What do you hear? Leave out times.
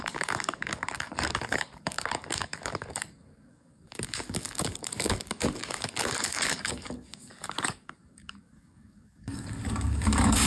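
Plastic instant-noodle packet (Samyang Buldak Light) crinkling and tearing open in two spells. After a short pause comes a long steady rushing noise while the noodle block cooks in a pot of water.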